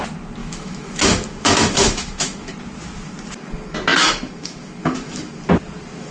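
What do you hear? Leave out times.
Sheet-metal panels of a stovetop smoker box knocking and clattering as its door is shut and its lid is set on top: a string of sharp knocks.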